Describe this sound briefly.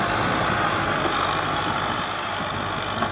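Kubota M6040SU tractor's diesel engine running steadily under load while pulling a disc plough through a stubble field, mixed with the grinding of the discs through the soil.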